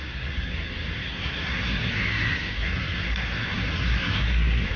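Honda Grom's 125 cc single-cylinder four-stroke engine running under way, getting louder as the bike picks up to a peak about four seconds in, then easing off. Wind rushes over the microphone.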